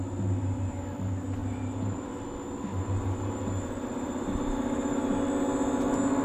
Gießen, Deutschland - Suberran Landesgartenschau
A little terrace at the lake side, people sitting there under the trees and a penetrating subterran buzz filled the air. Two of them sat in wheelchairs and I wondered whether is is a good place at the moment to "park". The sound came from under a metal plate (?) in the ground and I thought it might have something to do with canalisation/water filters/pumps connected to the lake. Recorded with a ZoomH4n.